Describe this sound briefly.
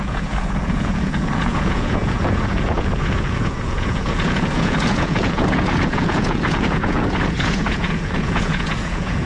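Mountain bike rolling down a dirt and gravel trail.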